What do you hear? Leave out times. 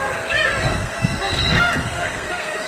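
A flock of black-tailed gulls calling: many short, overlapping calls that rise and fall in pitch, with water splashing as the gulls bathe in shallow seawater.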